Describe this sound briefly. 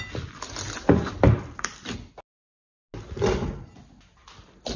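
Thick, glossy slime being kneaded, squeezed, stretched and poked by hand, giving irregular wet squishes and sharp sticky pops and clicks in quick clusters.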